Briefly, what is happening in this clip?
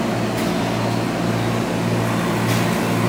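Steady low hum of air-conditioning and ventilation equipment, with a pulsing drone underneath. A few sharp clicks cut through it.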